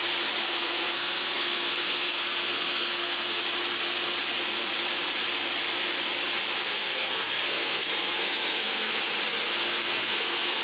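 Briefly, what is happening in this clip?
Electric corn husking machine running with ears of corn fed through it: a steady, dense clattering of cobs and husks being stripped inside the machine.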